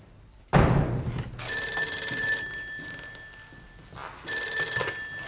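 A thump just under a second in, then an old desk telephone's bell ringing twice: a longer ring that dies away, then a shorter ring near the end.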